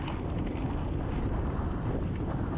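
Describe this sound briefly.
Wind buffeting the camera microphone and mountain bike tyres rolling over a gravel track at descending speed, a steady rushing rumble. Small clicks and rattles are scattered throughout.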